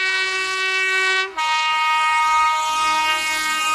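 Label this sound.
train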